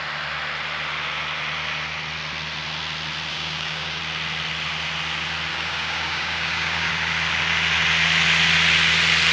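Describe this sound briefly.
Van's RV-6A single-engine propeller plane at full takeoff power, its engine and propeller growing steadily louder as it rolls down the runway toward the listener.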